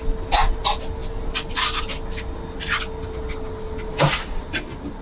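Eggs being tapped and cracked on the rim of a stainless steel mixing bowl: a string of short sharp clicks and knocks, the loudest about four seconds in. A steady hum runs underneath.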